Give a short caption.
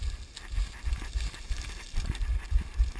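Boots plunging and sliding through loose scree on a fast downhill run, a rhythmic crunch and rattle of stones with each stride, with wind buffeting the microphone.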